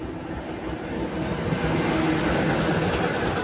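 Diesel locomotive engines of an S200 (ChME3) shunter convoy running as the locomotives pull slowly past, with a steady low engine drone. The sound grows louder until the lead engine draws level about one and a half seconds in, then holds.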